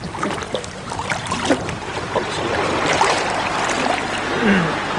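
Water splashing and sloshing in irregular strokes as legs in waders wade through a shallow stream, over the stream's steady flow.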